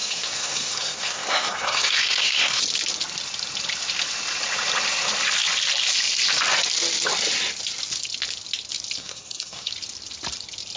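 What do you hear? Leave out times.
Water from a garden hose running into an old Yanmar YM2000B diesel tractor's radiator, flushing vinegar out of the cooling system with fresh water.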